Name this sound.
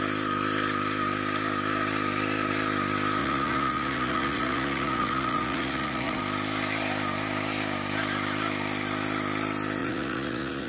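power tiller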